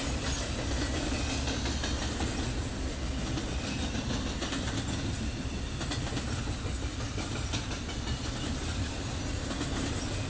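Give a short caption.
Loud, steady rumble of a double-stack intermodal freight train's loaded well cars rolling past, with wheels clacking over rail joints.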